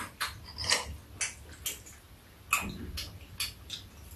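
Metal spoons and chopsticks clicking against ceramic bowls and a metal tray while eating, in short, sharp, irregular clinks.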